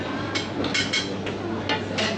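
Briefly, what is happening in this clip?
Metal serving tongs clinking against enamelled serving pots as sausages are picked up: a few sharp clinks over a background murmur of voices.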